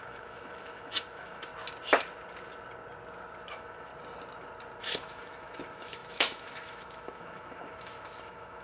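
A metal fork digging into a baked potato and knocking against a paper plate: four or five sharp clicks spread over several seconds, the loudest about six seconds in, over a steady hum holding several tones.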